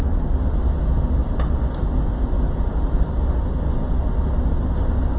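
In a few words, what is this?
background rumble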